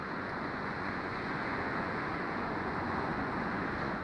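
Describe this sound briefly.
Ocean surf breaking and washing up a sandy beach.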